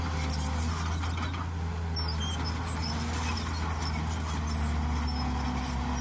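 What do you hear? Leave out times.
Heavy diesel engine of earthmoving machinery running steadily, its pitch dipping and rising again a couple of times as the revs change.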